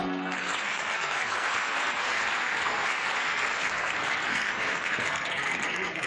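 Audience applauding: steady clapping from a large crowd, starting to fade near the end.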